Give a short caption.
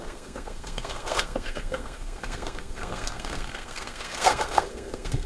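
A cardboard trading-card hobby box is torn open and handled, with scattered clicks and scrapes.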